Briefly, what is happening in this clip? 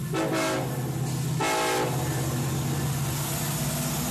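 Union Pacific diesel freight locomotives approaching and passing at speed, their engines rumbling louder as they come close.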